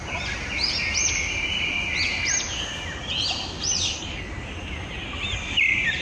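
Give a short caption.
Songbirds chirping and singing, with many short, high calls and trills overlapping throughout, over a low steady background rumble.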